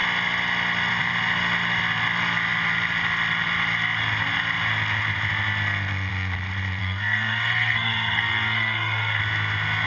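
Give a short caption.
Classic BMW racing sidecar outfit's engine running hard at high revs.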